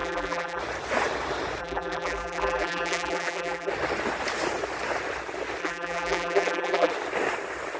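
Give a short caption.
A ship's bow wave rushing and splashing along the hull as it cuts through the sea.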